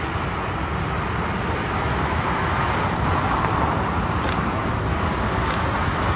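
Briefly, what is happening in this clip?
Jet airliner engine noise.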